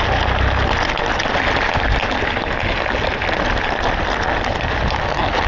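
Mountain bike tyres rolling over loose gravel: a steady crunching crackle full of small clicks.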